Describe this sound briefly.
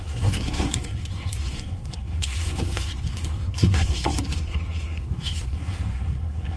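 Hand tools working on steering box bolts: scattered metal clinks and taps.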